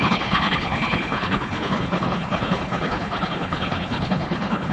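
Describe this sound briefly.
Class 52 two-cylinder 2-10-0 steam locomotive working hard up a grade with a train of coaches. Its exhaust and running gear make a loud, steady noise that eases slightly as it draws away.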